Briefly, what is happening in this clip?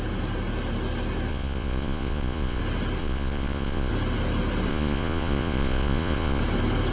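Truck engine idling, heard from inside the cab under the dashboard as a steady low hum.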